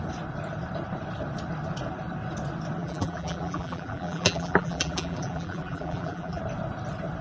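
Kitchen tap water running into a metal strainer in the sink, with small scattered clicks and taps as shrimp are cleaned with a knife. A few sharper clicks come close together about halfway through.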